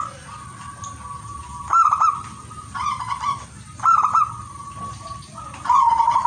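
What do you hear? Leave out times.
Zebra dove (perkutut) cooing.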